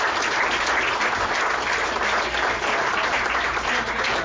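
Audience clapping steadily, welcoming a comedian onto the stage.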